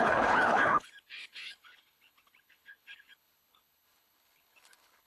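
Alaskan husky sled dogs yipping and whining in short high cries over a loud rushing noise, which cuts off abruptly about half a second in. Then near silence with a few faint, scattered high yips.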